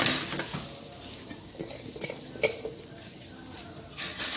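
Rice-cake dough pieces tipped from a metal bowl into a pot of boiling water, with a splash at the start and again near the end. In between, a spoon scrapes and clinks against the metal bowl a few times.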